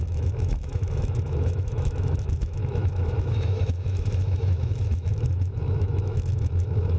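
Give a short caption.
Steady low rumble of wind and road noise from a moving bicycle, picked up by a handlebar-mounted camera.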